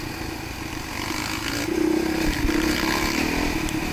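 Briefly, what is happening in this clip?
Honda CRF 450R's single-cylinder four-stroke engine, picked up by a camera mounted on the bike, rising and falling in pitch as the throttle opens and closes on the trail. Occasional clatter from the bike over bumps.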